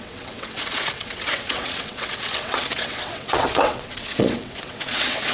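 Plastic shrink-wrap film crinkling and tearing as it is pulled away from a shrink-wrap sealer bar after sealing, starting about half a second in, with a few sharp knocks about three and a half seconds in.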